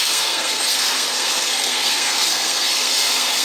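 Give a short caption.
UH-1Y Venom helicopter running on the ground, its twin turboshaft engines and turning rotors making a steady, loud turbine whine.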